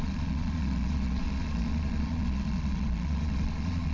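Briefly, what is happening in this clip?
Surface-drive mud motor on a duck boat running steadily at speed, a loud even engine drone.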